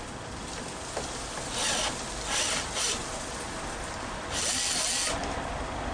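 Cordless drill driving screws, run in four short bursts, the last one the longest with the motor spinning up and holding.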